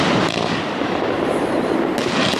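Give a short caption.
Aerial fireworks display: shells bursting in a dense, irregular series of sharp bangs, with patches of crackling and hissing from the burning stars.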